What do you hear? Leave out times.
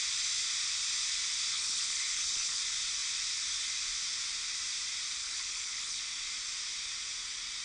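Steady, high-pitched insect chorus of several shrill drones layered at different pitches, droning on without a break.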